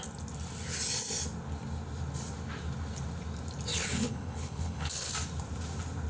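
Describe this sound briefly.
Jjajangmyeon noodles being slurped and eaten, in several short wet slurps.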